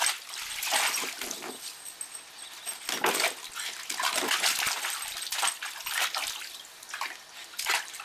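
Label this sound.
water splashing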